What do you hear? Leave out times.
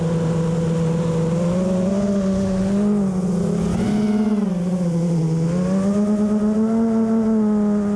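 FPV quadcopter's electric motors and propellers whining, the pitch rising and falling with the throttle.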